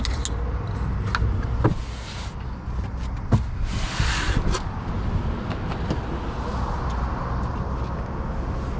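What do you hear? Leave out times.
Wind buffeting the microphone in a steady low rumble, with crinkling plastic wrap and several sharp clicks and knocks as the cargo-floor cover is lifted and the wrapped EV charging cable is handled.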